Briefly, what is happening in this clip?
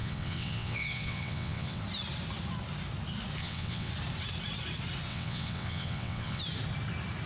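Outdoor forest ambience: a steady high-pitched whine over a low rumble.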